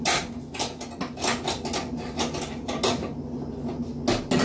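Metal clinks and clanks from an air oven's rotisserie spit and its lifting tool knocking against the oven as the spit is lifted out, with the sharpest clank about a third of a second in and two more near the end, over a steady low hum.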